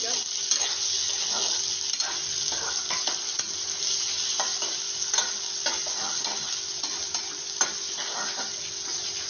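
Chopped onions, tomatoes and green chillies sizzling in hot oil in a steel pan, stirred with a metal spatula that scrapes and taps against the pan now and then. This is the onion-tomato base frying for tadka Maggi.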